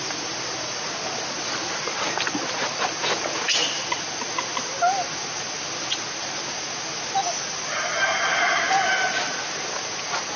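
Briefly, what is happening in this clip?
Steady high-pitched drone of insects calling.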